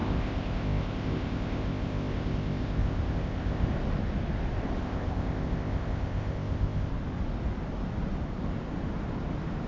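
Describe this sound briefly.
Sea waves breaking and surf washing up the beach in a steady rush, with wind buffeting the microphone.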